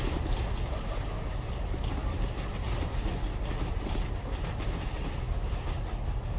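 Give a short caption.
A bus's engine and road noise heard from inside the cabin.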